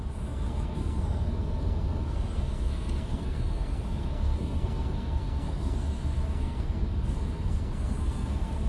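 Steady road noise inside a car cruising at about 100 km/h on a wet dual-carriageway.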